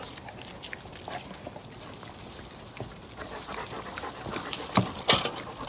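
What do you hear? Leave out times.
A dog panting close by.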